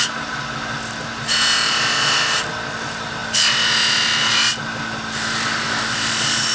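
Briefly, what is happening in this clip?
Cloth buffing wheel on a bench polisher spinning, with small metal parts of a petrol lighter insert pressed against it.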